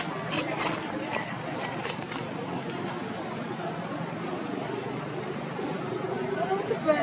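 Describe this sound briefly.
Indistinct background voices of people talking.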